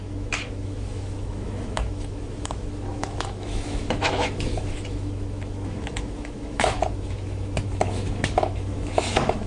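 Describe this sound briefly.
Hard plastic LEGO Technic parts clicking and clattering as pins and beams are handled and pressed together.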